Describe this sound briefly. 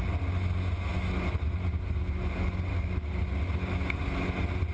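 Aviat Husky's piston engine and propeller running at takeoff power, heard from inside the cockpit: a loud, steady drone through the takeoff roll, lift-off and climb.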